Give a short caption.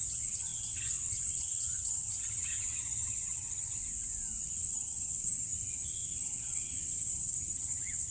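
A dense chorus of crickets making a steady, high-pitched trill throughout.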